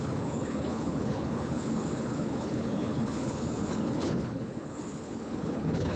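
Steady machinery noise of a cement-bag loading conveyor, with three heavy thumps of cement bags being thrown into the wagon: just after the start, about four seconds in, and about five and a half seconds in.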